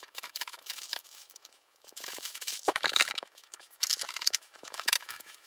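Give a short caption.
Crinkling and rustling of a plastic zip bag and paper sheets being handled and gathered up, in irregular bursts.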